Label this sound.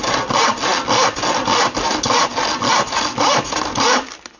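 hand saw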